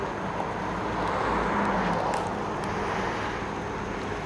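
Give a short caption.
A vehicle passing by.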